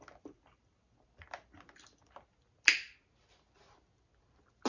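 Eating by hand from a Cajun seafood boil: scattered soft wet clicks of fingers picking through the food, then a sharp wet smack about two and a half seconds in as a piece is bitten, and another short smack near the end.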